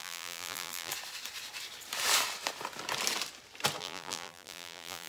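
Plastic bag of isomalt crystals crinkling and rustling in rubber-gloved hands as the crystals are shaken out into a stainless steel pot. The rustling comes in irregular bursts, loudest about two seconds in, and dies away near the end.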